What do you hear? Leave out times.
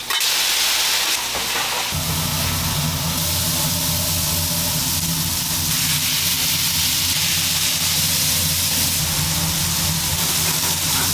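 Beef patties and buns sizzling on a flat-top griddle, with metal spatula scrapes and clicks.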